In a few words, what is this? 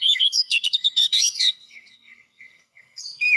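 magpie-robin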